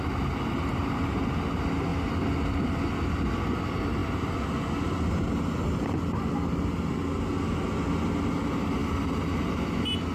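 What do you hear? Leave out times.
Diesel engine of heavy earthmoving machinery running steadily, with a few short sharp knocks.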